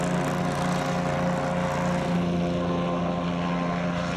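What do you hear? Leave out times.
SM-440 airboat running under power, its four-stroke engine and air propeller giving a steady, pulsing drone.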